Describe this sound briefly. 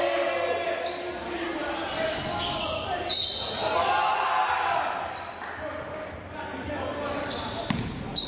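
Basketball game sound echoing in a gymnasium: a ball bouncing and players calling out on the court.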